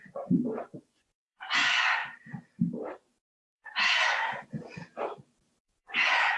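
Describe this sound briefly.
A person breathing hard in a steady rhythm while doing sit-ups.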